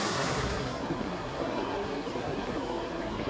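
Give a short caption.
Waves surging and washing against the jetty's rock blocks, with wind buffeting the microphone.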